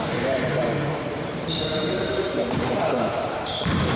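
A basketball being dribbled on a hardwood gym floor, with an impact just before the end. High-pitched squeaks come and go over the second half, and voices carry in the echoing hall.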